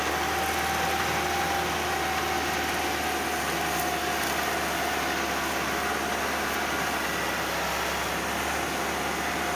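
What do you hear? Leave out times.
Massey Ferguson 375 tractor's diesel engine running steadily under heavy load, pulling an overloaded trolley of sugarcane, with its low note shifting a couple of times.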